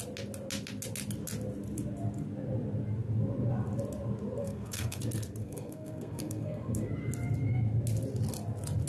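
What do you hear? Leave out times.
Plastic lollipop wrappers crinkling and crackling as fingers handle the lollipops, in a few short spells of sharp crackles.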